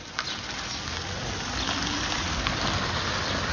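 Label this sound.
car tyres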